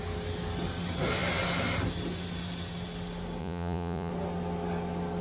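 Steady electrical and mechanical hum of a powered-up 2006 Mazak VCN410A vertical machining center, with a short burst of hiss a little over a second in that lasts under a second.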